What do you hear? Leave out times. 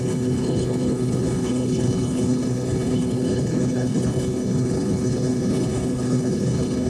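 Rolls-Royce AE 3007 turbofan of an Embraer 145 at takeoff and climb thrust, heard from the cabin right beside the rear-mounted engine: a loud, steady roar with several steady whining tones over it.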